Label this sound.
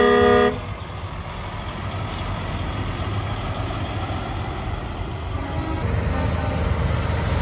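truck horn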